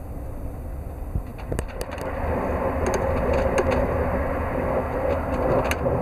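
Running noise of a TGV EuroDuplex double-deck high-speed train, heard inside the passenger car: a steady low rumble with hiss that gets louder about one and a half seconds in. A few sharp clicks stand out, around one and a half seconds in and again near the end.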